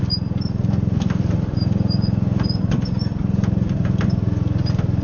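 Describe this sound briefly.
Riding lawn mower engine running steadily while it tows a metal wagon over rough forest ground. The wagon rattles and knocks over bumps, with short high squeaks throughout.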